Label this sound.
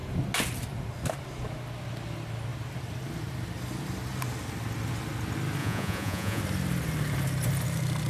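dirt bike engine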